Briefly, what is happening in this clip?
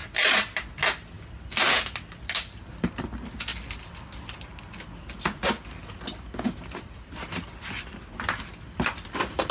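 Cardboard box being handled and closed, with sharp knocks and rustles of the flaps, and packing tape ripped off a handheld tape dispenser.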